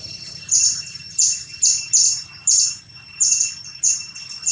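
Birds chirping: a run of short, high chirps, about two a second, over a faint steady high-pitched insect drone.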